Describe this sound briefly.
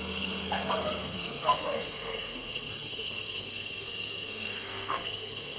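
Night insect chorus of crickets: a steady, high-pitched trilling in several layered bands.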